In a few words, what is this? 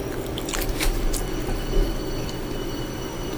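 room tone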